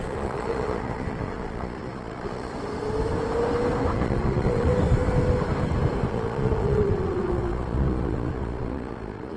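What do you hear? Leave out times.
Electric go-kart running at speed: its motor whine rises and falls in pitch as the kart speeds up and slows for the corners, over a heavy rumble of the kart on the concrete track.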